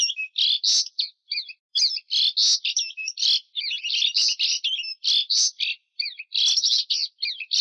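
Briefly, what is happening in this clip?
White-rumped shama singing loudly.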